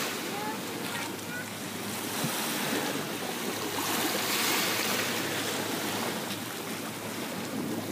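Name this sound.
waves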